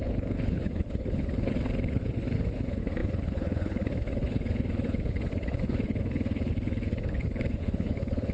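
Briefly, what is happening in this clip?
Suzuki DR650's single-cylinder four-stroke engine running steadily under way on a dirt trail, its pitch rising and falling a little with the throttle.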